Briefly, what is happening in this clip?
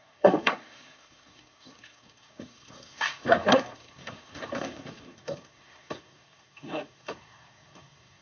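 A copper hammer tapping the drill motor's steel pivot pin through its mounting holes. It starts with a few separate blows.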